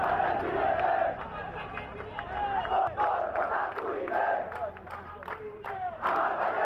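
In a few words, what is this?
crowd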